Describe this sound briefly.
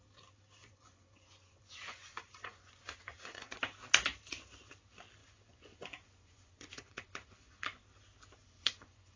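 Pages of a thin paperback picture book being handled and turned: soft paper rustling and crinkling with scattered small clicks and taps.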